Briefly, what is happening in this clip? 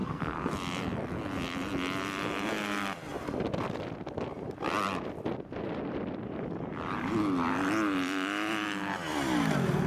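Motocross dirt bike engines revving up and down, the pitch rising and falling again and again.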